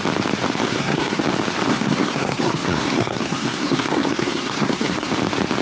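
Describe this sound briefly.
Heavy rain falling steadily on leaves, a tree trunk and wet ground: a dense, even downpour hiss with close patter of drops.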